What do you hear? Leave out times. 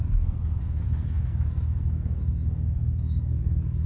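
Light piston aircraft engine running with a steady, low, even drone that holds the same pitch throughout.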